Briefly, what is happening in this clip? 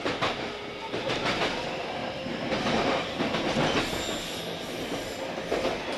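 JR 817 series electric train running and gathering speed, heard from inside the cab: wheels clicking over rail joints, the clicks coming closer together, over a steady running noise with a faint motor whine rising in pitch.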